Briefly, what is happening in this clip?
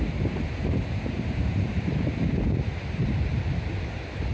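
Shallow mountain river rushing over a stony bed, a steady noise.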